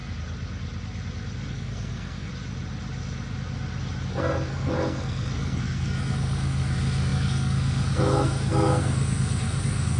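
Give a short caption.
GE diesel-electric locomotives, a BNSF ES44AC leading a Canadian Pacific AC4400CWM on a stack train, running as they approach and growing steadily louder.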